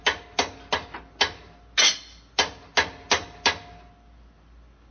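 About a dozen uneven hammer blows on a metal driver, tapping the hydraulic lift cylinder's gland and seals up the rod into the barrel. Some blows leave a short metallic ring. The tapping stops a little under four seconds in.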